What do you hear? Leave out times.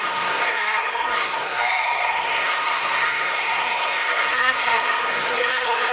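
MTH O-scale Conrail GP20 model diesel locomotive's sound system running, growing louder as the train approaches.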